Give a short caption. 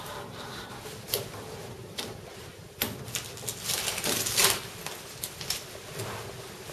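A sharp knife trimming excess pressure-sensitive laminate sheet: faint, scattered short scraping strokes and light clicks.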